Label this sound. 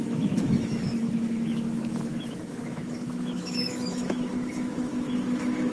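digging tool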